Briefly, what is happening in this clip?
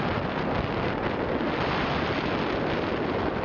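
Steady rush of air over the onboard microphone of a Skywalker FPV plane in flight, mixed with the drone of its propeller.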